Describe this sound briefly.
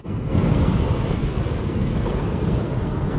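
Ocean surf washing steadily on the shore, with wind rumbling on the microphone.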